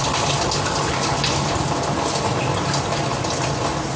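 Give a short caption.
Water trickling and dripping steadily, with scattered light clicks.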